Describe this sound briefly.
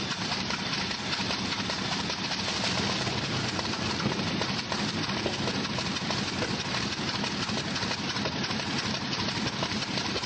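A 27-litre, liquid-cooled 12-cylinder aero engine with its propeller, running on a test stand.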